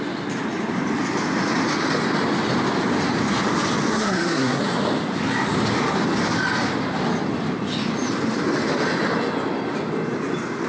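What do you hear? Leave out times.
BNSF double-stack intermodal freight cars rolling past close by: a steady rumble of steel wheels on the rails, broken by a few sharp clacks.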